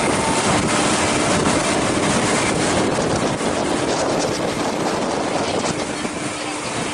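Small passenger motorboat running at speed: a steady engine drone under the rush of water along the hull and wind on the microphone.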